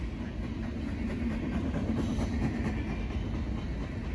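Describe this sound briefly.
Mixed freight cars of a manifest train (covered hoppers, boxcars and tank cars) rolling past close by.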